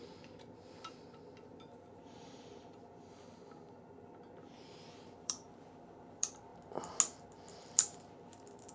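A handful of sharp, separate cracks and clicks in the second half as a force-gauge probe is pressed into a 1-inch PLA cube with 20% rectilinear infill: the thin printed infill cracking under the load. A few faint soft rushes of noise come before them.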